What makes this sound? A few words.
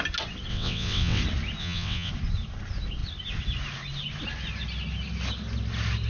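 ratchet strap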